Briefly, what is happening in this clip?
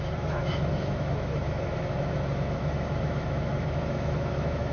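2005 BMW M3's S54 inline-six idling steadily, heard from inside the cabin.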